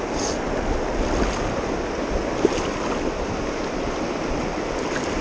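Shallow river running steadily over rocks in a riffle, with one faint sharp tick partway through.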